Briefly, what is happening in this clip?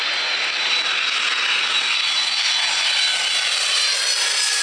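Twin-engine jet airliner on final approach with gear down, passing low overhead. The engine roar and whine build up.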